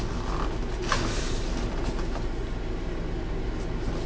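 Clear plastic bag crinkling briefly about a second in as hands handle a bagged football helmet in its box, over a steady low hum of room tone.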